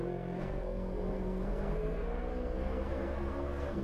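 Kawasaki Ninja 250 Fi parallel-twin engine running under way at low speed, its pitch rising a little in the first second, then holding steady, and dropping near the end.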